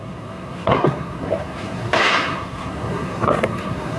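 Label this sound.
food processor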